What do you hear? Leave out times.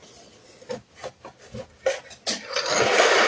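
Plastic miniature kit parts and sprue being handled: a few light clicks and taps.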